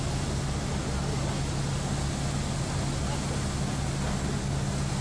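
Steady jet-aircraft noise: a constant rushing roar with a low steady hum under it.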